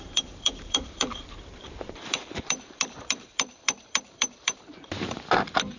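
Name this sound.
hammer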